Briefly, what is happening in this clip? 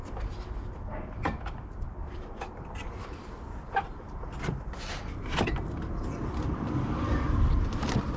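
About half a dozen sharp clicks and knocks at irregular spacing as a new aluminium air-conditioning condenser is handled and pushed into its mounts at the front of a car, over a low rumble.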